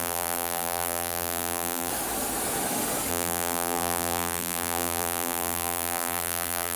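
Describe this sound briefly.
Dry ice blasting gun spraying a continuous jet of dry ice pellets onto a car's rear suspension and brake parts: a loud, steady hiss of compressed air and ice, with the pressure turned back up after light-pressure work.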